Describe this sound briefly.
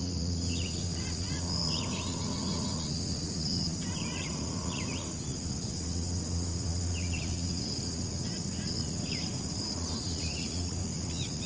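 Steady, high-pitched insect chorus trilling without a break, with many short chirps scattered through it.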